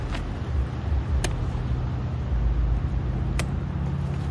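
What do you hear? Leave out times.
Wind rumbling on the microphone over a steady low engine drone that rises slightly in pitch.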